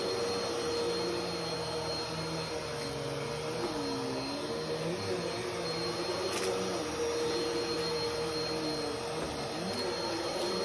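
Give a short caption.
Bissell PowerForce bagless upright vacuum cleaner running on carpet: a loud, steady motor whine with lower tones that waver up and down as it is worked.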